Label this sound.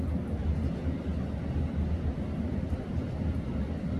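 rain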